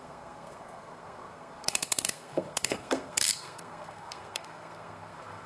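Hand crimping tool clicking as it crimps a ring terminal onto the negative battery wire, in quick runs of sharp clicks about two seconds in and a couple of lone clicks a second later.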